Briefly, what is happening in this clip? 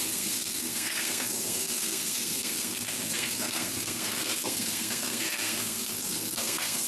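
Fish roe frying with onions and spices in a coated kadai, sizzling steadily, while a spatula stirs and breaks it into pieces. The spatula scrapes and knocks against the pan now and then.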